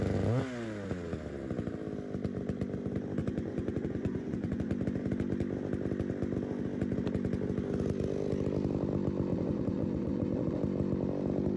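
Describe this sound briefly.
Homelite Super XL 925 82cc two-stroke chainsaw, just started.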